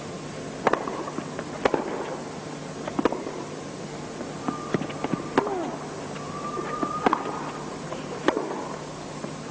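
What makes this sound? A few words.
tennis rally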